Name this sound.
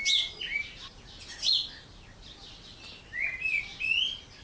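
rooster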